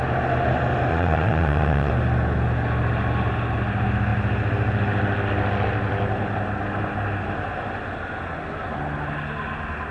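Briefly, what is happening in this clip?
A vehicle engine running, with indistinct voices now and then.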